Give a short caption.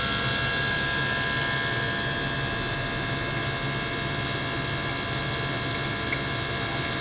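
Small liquid-circulation pump running steadily, a whirring motor hum with several constant whining tones over it, pumping water and air through the tank.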